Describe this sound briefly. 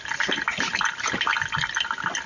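Esbit stainless steel coffee maker heating on an alcohol stove, with irregular dripping and ticking.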